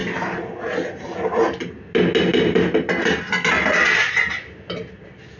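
A metal ladle stirring and scraping through thick upma in a metal kadhai, clinking and knocking against the pan, then the metal plate lid set back on top with a clatter.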